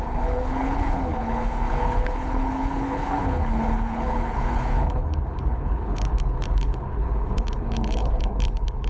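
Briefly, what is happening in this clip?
BMW M140i's turbocharged 3.0-litre straight-six, JB4-tuned and running through a BCS valved exhaust, heard from inside the cabin on track.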